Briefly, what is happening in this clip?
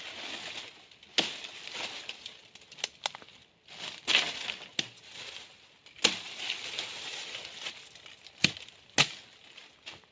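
Machete chopping thin sticks and saplings in undergrowth: irregular sharp chops, mixed with the rustle of dry leaves and brush being pushed through and stepped on.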